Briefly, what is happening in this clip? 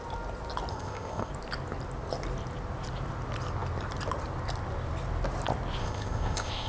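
Close-up chewing and wet mouth sounds of a man eating rice and dal by hand, with scattered small clicks and squelches, over a steady low hum.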